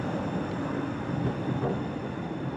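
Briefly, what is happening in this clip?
Docklands Light Railway CAF B23 Stock train passing through a station.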